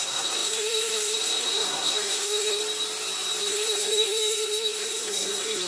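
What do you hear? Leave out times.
Bissell PowerForce bagged upright vacuum cleaner running steadily as it is pushed over a rug and a wood floor, a constant motor whine over airflow noise.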